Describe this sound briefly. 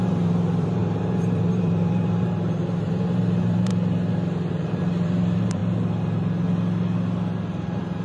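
Heavy diesel engine of a mining haul truck running with a steady low drone as it drives past.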